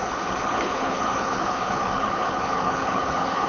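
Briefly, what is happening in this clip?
1983 Matsuura MC-760-V2 CNC vertical machining center running, a steady mechanical hum with a high whine held on one pitch.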